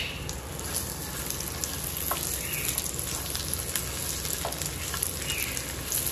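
Pitted dates frying in hot ghee in a pan, a steady sizzle with a few light stirring strokes against the pan.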